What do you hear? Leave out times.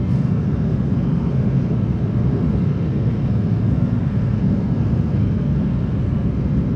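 Steady, deep engine and airflow noise of an Airbus A330 heard inside the passenger cabin as the airliner climbs out after takeoff.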